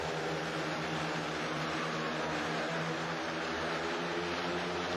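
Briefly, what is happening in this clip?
Several speedway bikes' 500cc single-cylinder methanol-burning engines racing around the track, blending into one loud, steady drone.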